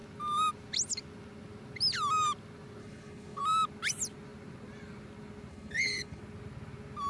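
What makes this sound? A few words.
monkey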